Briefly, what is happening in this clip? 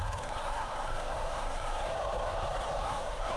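Husqvarna 701's single-cylinder engine pulling away from a stop and accelerating, its note climbing as it gathers speed, with wind rushing over the helmet microphone.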